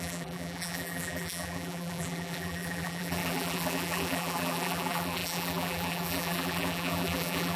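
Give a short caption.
Heavy factory machinery running with a steady rumble.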